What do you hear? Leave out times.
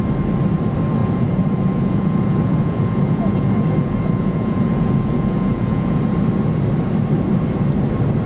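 Jet airliner cabin noise on final approach: a steady roar of engines and airflow.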